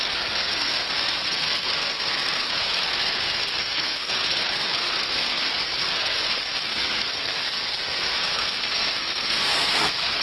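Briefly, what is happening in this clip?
Loud, steady static hiss like white noise in place of the soundtrack.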